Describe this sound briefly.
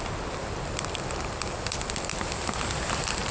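Small twig fire crackling in a folding metal wood stove.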